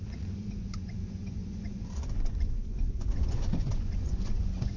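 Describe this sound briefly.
Low rumble of a moving vehicle heard from inside the cabin.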